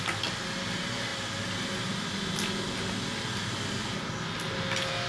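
A few light clicks of small marble strips being picked up and set down by hand, over a steady low hum.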